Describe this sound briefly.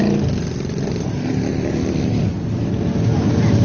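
A procession of motorcycles riding past, many engines running at once.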